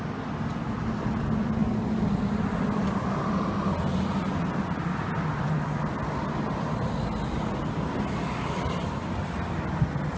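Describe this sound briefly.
Road traffic noise: vehicle engines running with a low steady hum, under a constant wash of street noise.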